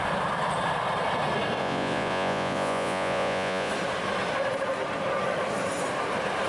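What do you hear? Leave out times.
ED4M DC electric multiple unit passing close by at speed: a steady rumble of steel wheels rolling on the rails, with scattered sharp clicks as the cars go over the track.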